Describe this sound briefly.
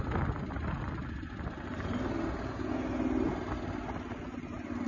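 Riding lawn tractor's engine running as it drives across a lawn.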